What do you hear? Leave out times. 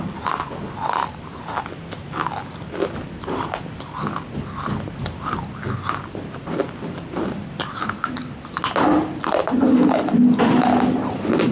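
Baked clay chips being bitten and chewed close to the microphone.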